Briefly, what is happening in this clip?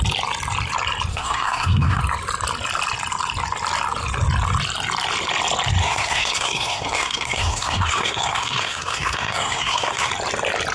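Groundwater flowing steadily out of a borewell's broken PVC casing pipe and spilling onto muddy ground. The bore is overflowing by itself with no pump running, because the water table has risen after heavy rains.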